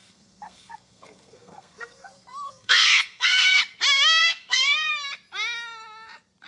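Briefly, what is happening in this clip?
A Siberian husky puppy makes a few faint whimpers.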